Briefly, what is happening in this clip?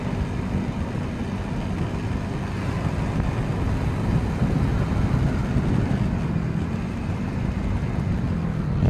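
Motorcycle engine running while being ridden, its pitch rising and falling as the rider speeds up and slows down, over a constant low rush of road and wind noise.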